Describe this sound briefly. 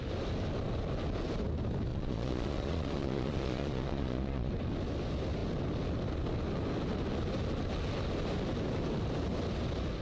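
Wind noise from air rushing past the microphone of a camera mounted on a hang glider in unpowered flight. It is loud and steady, with four brief dips in level.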